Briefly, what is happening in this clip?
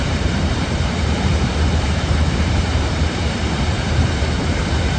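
Tempesta Falls rushing steadily in the gorge below, an even, unbroken hiss of falling water with a low rumble underneath.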